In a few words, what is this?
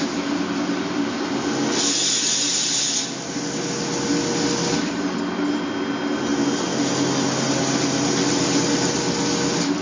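factory machinery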